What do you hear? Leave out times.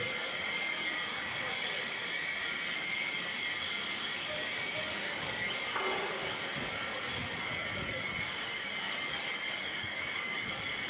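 Proton 50 kg mass mixer running, its drive motor turning the paddles through powder in the stainless-steel trough: a steady mechanical noise with several high whining tones.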